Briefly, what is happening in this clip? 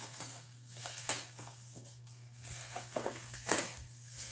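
Clear plastic wrapping rustling and crinkling as it is pulled open by hand, in irregular crackles, over a faint steady low hum.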